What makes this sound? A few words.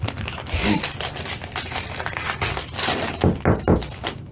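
foil wrapper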